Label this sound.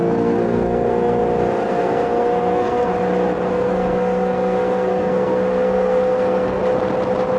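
boat engine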